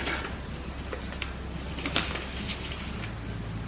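Plastic zip envelopes and paper banknotes being handled: soft rustling with a few short, sharp crinkles, over a faint steady low hum.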